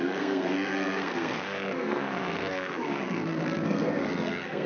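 Several dirt-track racing motorcycles running together through a turn, their engines overlapping and sliding down and back up in pitch as the riders come off and back onto the throttle.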